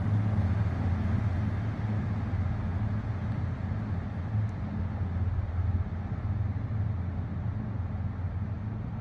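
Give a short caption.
A Taiwan Railways DR3100 diesel multiple unit passing through a station without stopping: its diesel engines hum steadily under the rush of wheels on rail.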